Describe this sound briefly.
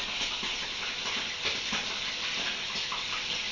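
Raw chicken pieces deep-frying in hot oil in an aluminium kadai.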